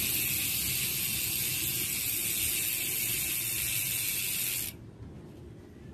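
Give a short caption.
Mountain bike rear freehub buzzing loudly as the wheel spins freely with the cranks still, its pawls ratcheting into one fast continuous buzz.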